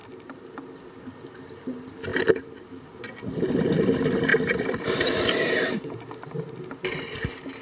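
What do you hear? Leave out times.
Scuba regulator breathing underwater.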